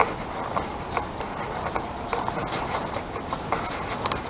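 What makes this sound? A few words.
footsteps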